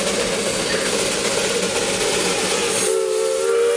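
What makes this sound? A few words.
steam whistle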